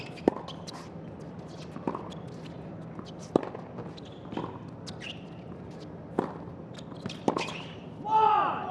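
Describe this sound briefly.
Tennis rally: a serve.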